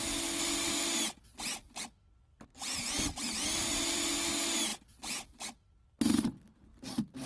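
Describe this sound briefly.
Cordless drill/driver driving screws to fasten a downspout filter box in place.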